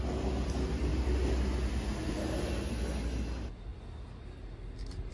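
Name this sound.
passenger train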